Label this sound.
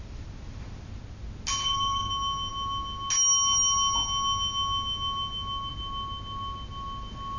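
bell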